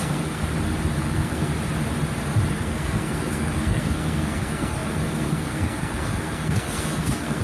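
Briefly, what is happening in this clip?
Room tone: a steady low hum with an even hiss, like a small motor or fan running, with a few faint ticks.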